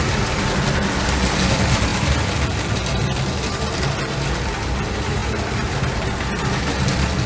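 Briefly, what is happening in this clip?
Lego Holiday Train (set 10254) running on plastic track, driven by its Power Functions train motor: a steady motor hum with the wheels rolling over the track and faint clicks now and then.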